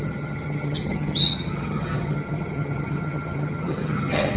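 Orange-headed thrush singing in short high-pitched phrases: a quick run of falling notes about a second in and a brief call near the end.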